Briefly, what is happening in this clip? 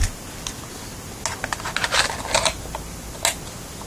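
Airsoft Colt 1911 pistol being handled: a scatter of small metal clicks and clacks.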